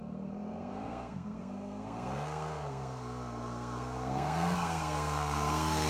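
Yamaha YZ250F four-stroke single-cylinder dirt bike engine running under load while towing a snowboarder. Its pitch drops sharply about a second in, then rises and falls again with the throttle, and it grows louder as the bike comes closer.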